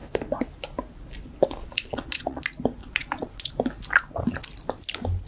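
Close-miked ASMR mouth sounds: wet chewing and mouth clicks in a rapid, irregular run, miming eating.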